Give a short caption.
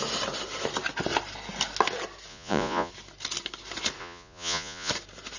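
Packaging being handled by hand: a plastic bag, paper and a cardboard box crinkling and rustling in uneven spells. It stops briefly a few times.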